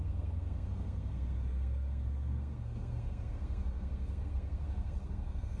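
Ford F-350 tow truck's engine running under way, a deep pulsing rumble heard from inside the cab, its note shifting about two and a half seconds in.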